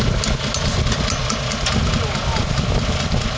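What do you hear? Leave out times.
An old truck's engine idling steadily, with a continuous low rumble.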